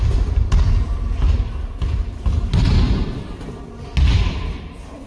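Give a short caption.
Basketballs bouncing on a sports-hall floor: irregular deep thuds, some close and loud, each trailing a hall echo.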